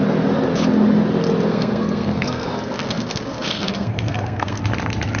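Plastic candy wrappers crinkling and crackling in irregular small clicks as they are handled and opened, busier in the second half.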